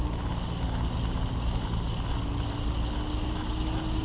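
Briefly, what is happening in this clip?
Baitcasting reel being cranked steadily as a spinnerbait is retrieved: a faint, steady whir over low rumble of wind on the microphone.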